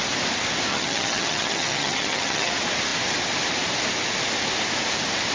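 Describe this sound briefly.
Mountain creek cascading as white water through a narrow rock gorge: a loud, steady rushing with a strong hiss.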